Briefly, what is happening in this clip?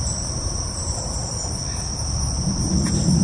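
A steady, high-pitched chorus of summer insects.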